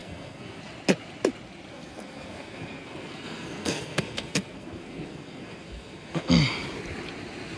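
A man's short groan of disgust, falling in pitch, about six and a half seconds in, reacting to a raw rock oyster that tastes bad to him. A few sharp clicks and a steady rush of wind on the microphone run underneath.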